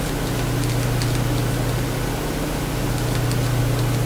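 Steady low electrical hum and hiss of room noise, with a few faint soft dabs from a paintbrush mixing acrylic paint on a palette.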